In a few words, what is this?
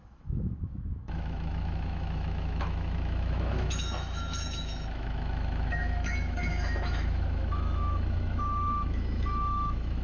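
forklift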